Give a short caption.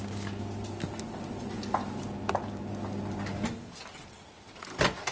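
A steady low electrical hum with scattered clicks and knocks.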